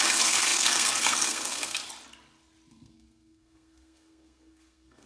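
Kohler child-size toilet flushing: loud rushing swirl of water down the bowl that cuts off quickly about two seconds in, leaving a faint steady hum.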